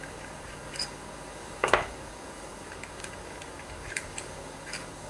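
Scattered light metallic clicks and clinks of a socket wrench and cap screws being worked on a Rotax engine's gearbox housing, with one louder clink about one and a half seconds in.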